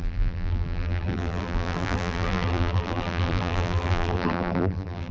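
Wind buffeting a helmet or chest camera's microphone over the rumble and rattle of a mountain bike's tyres rolling fast on a dirt and gravel trail. A louder gritty rush of tyres on loose ground comes near the end.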